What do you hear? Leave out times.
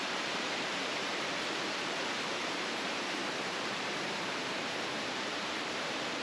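Flume Brook rushing steadily over rocks and small cascades.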